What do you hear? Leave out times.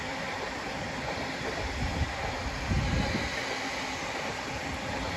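Electric multiple-unit passenger train running into the platform.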